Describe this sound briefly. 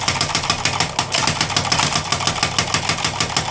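Mechanical power hammer pounding a hot bar of 5160 leaf spring steel, drawing it out with a fast, even run of blows.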